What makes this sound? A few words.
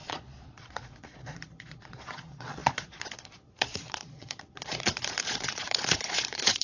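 plastic bag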